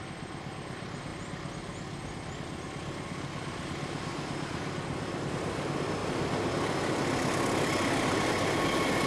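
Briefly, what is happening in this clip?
Diesel-hauled train of Pertamina tank wagons approaching and passing.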